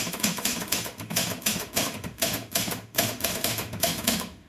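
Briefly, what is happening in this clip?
Litton Royal 203 manual portable typewriter being typed on at a steady pace: fast runs of key and typebar strikes, broken by two short pauses.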